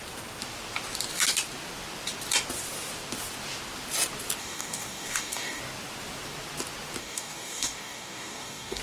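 Paper and sticker handling on a spiral-bound planner page: a few sharp, scattered clicks and soft paper rustles as stickers are peeled and pressed down by hand.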